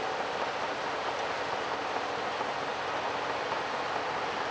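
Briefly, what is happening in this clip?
Shantui DH17 crawler bulldozer working as it pushes soil, giving a steady, unbroken noise of engine and tracks.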